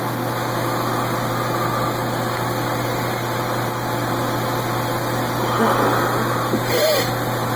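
Steady low electrical hum under a faint hiss, the quiet room background picked up by a handheld phone's microphone. Brief handling rustles come about five and a half and six and a half seconds in, the second one louder.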